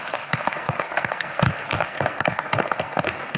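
Audience applauding: a dense wash of clapping with many individual claps standing out sharply. It builds up in the first half-second and begins to thin out near the end.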